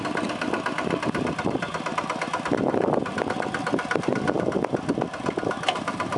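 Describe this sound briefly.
Two-wheel walking tractor's single-cylinder diesel engine running steadily as the machine works through a flooded rice paddy.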